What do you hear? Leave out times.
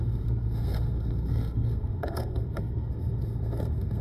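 Clear plastic bag and plastic container handled in the hands, giving scattered crinkles and clicks in short clusters.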